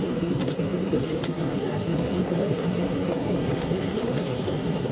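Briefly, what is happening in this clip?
Propane gas forge burner running with a steady, even roar.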